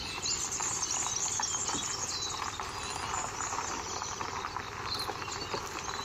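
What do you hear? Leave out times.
An SUV towing a kayak trailer pulls slowly away over gravel.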